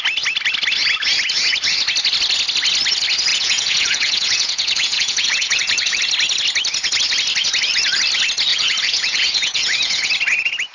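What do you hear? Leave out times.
Bird-luring recording of many small birds calling at once: a dense, loud, unbroken chatter of rapid high-pitched chirps and alarm calls.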